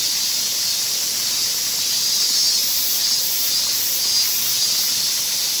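Steady hiss of running spring water, an even rushing sound with no breaks.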